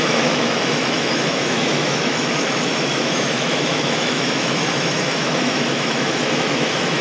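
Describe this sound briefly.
School drum and bugle corps playing, with marching drums and mallet glockenspiels, steady and loud throughout.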